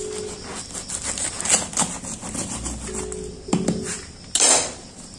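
Knife cutting into the bumpy rind of a whole jackfruit: a run of faint scratchy strokes, with one sharp click about four and a half seconds in.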